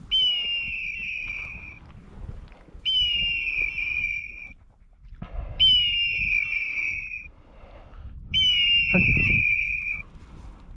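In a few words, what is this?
whistle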